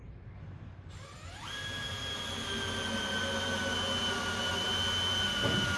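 Handheld power drill boring into a wooden post: the motor spins up about a second in, runs as a steady high whine that sags slightly under load, then drops and stops abruptly at the end.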